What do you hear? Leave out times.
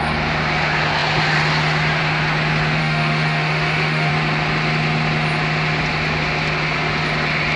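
Road noise heard inside a car cruising on a highway: a steady low engine hum under an even rush of tyre and wind noise.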